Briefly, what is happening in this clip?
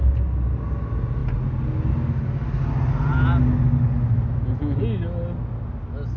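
In-cabin drone of a 1993 Mazda Miata's four-cylinder engine and resonator-deleted exhaust while driving, with road and tyre noise.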